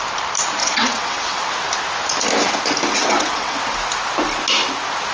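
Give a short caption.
Makeup brushes and small plastic items clicking and knocking together in a drawer as they are sorted by hand: scattered light clacks.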